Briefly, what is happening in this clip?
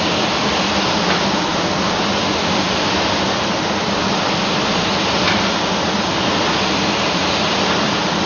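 Steady rushing hiss of paint-booth ventilation air mixed with a compressed-air spray gun spraying paint.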